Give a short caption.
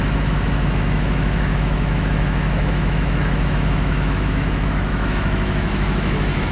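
An engine running steadily at idle: a constant low hum that holds the same pitch throughout.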